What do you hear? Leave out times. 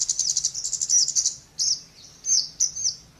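Scarlet-backed flowerpecker calling: rapid runs of very high, thin chirping notes in short bursts, one after another with brief gaps.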